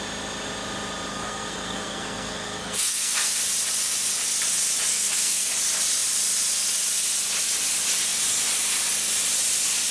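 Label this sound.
air blow gun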